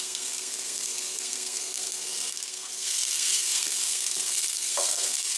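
Diced onion and green bell pepper sizzling as they sauté in a skillet, stirred with a wooden spoon. The sizzle is steady and gets louder about two and a half seconds in.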